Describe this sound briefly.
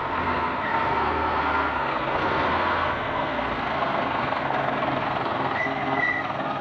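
Steady running noise of heavy vehicles, a lumber truck and a loader, with a few short high beeps at irregular times.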